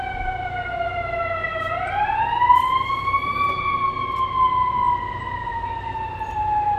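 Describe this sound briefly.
Fire truck siren wailing close by.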